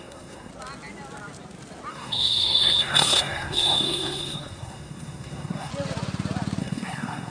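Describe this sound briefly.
Busy street with many people talking.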